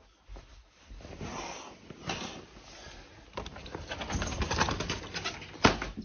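Rustling and knocking as a phone is carried and handled, with a sharp click about five and a half seconds in as a red catch at the top of a window or glass door is worked.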